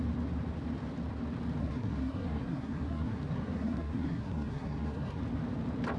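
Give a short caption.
Car driving in the rain: steady road noise and wet-tyre hiss with rain, over a low drone.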